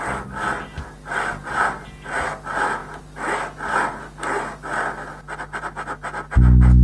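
A thin pointed steel blade scratching at the graduation marks on the painted rim of an aluminium lathe dial ring, in short strokes about two a second. A loud deep sound cuts in near the end.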